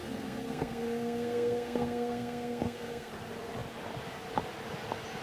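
Footsteps on a wooden boardwalk, light knocks about once a second, sharpest near the end. A faint steady hum of a few held tones sounds under them and fades out about two and a half seconds in.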